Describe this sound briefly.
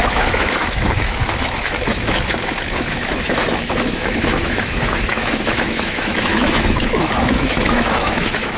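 Mountain bike being ridden over a rough trail: constant tyre noise and rattling of the frame and chain, broken by sharp knocks over bumps.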